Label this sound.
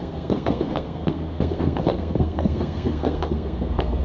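fireworks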